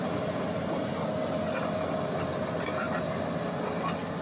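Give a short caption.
Diesel engines of a Hitachi excavator and a loaded dump truck running steadily, with a few faint knocks.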